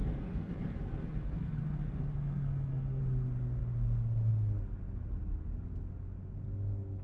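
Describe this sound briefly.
Vauxhall Astra VXR's turbocharged four-cylinder engine heard from inside the cabin under hard acceleration.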